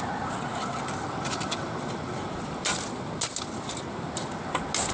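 A large camp knife chopping into a dry wooden stick: three sharp strikes in the second half, with a few lighter taps between.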